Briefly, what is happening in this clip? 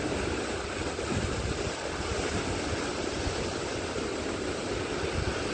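Rough sea surf breaking and churning white over the rocks below a sea cliff: a steady, rushing wash.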